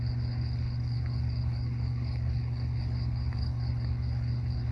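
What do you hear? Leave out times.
Crickets chirping in a steady, fast-pulsing trill, over a low steady hum.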